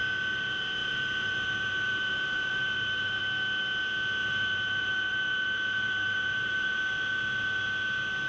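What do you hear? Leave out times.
Hughes OH-6A Cayuse (Loach) helicopter in cruise flight, heard from inside the cockpit. The Allison T63 turboshaft gives a steady high whine over a low, evenly pulsing rotor and airframe rumble.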